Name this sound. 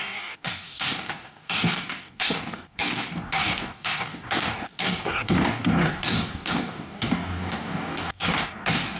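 ratchet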